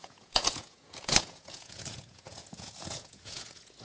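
Plastic shrink wrap on a trading-card hobby box crinkling and tearing faintly as the box is handled. It comes as a string of short crackles, the two loudest about half a second and one and a half seconds in.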